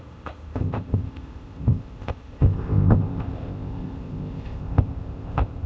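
Rolls-Royce Ghost V12 engine starting and settling into a low, steady idle, heard from inside the cabin, with scattered sharp clicks over it. Near the end a quick repeating tone begins, about six pulses a second.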